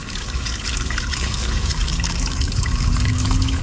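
A steady trickle of running water, even and unbroken, with a faint low hum in the second half.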